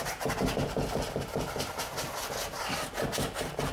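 Paintbrush working acrylic paint onto a canvas in a quick, irregular run of short scrubbing strokes, several a second.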